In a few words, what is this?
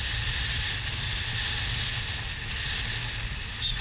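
wind noise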